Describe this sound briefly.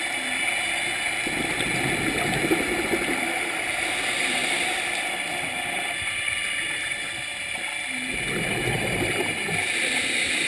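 Scuba regulator breathing heard underwater.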